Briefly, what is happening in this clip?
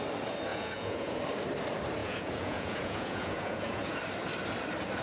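A CN double-stack intermodal train's well cars rolling past at close range: a steady loud rolling noise of steel wheels on rail.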